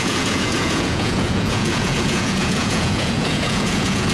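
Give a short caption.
Double-stack intermodal train's well cars rolling past close by: a loud, steady rumble of steel wheels on the rails.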